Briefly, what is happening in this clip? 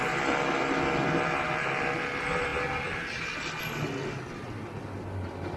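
1969 Ski-Doo Olympique's 320cc single-cylinder two-stroke engine running under way.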